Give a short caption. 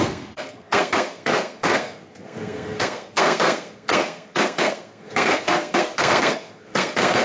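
M4 carbines (5.56 mm) firing single shots from several shooters along a roofed firing line.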